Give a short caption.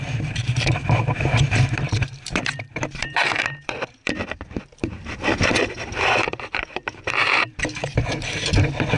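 Handling noise from a body-worn action camera knocking and rubbing against zip-line harness straps, metal hardware and clothing. It is a jumble of irregular scrapes, clicks and knocks.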